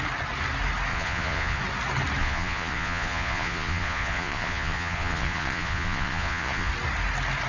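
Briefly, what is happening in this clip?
Model railroad tank cars rolling past on the track, a steady whir and rattle of small wheels running over the rails.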